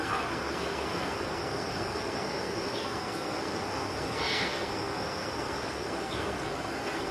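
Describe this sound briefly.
Insects trilling steadily on one high pitch over a soft hiss, with a few faint scattered clicks and chirps.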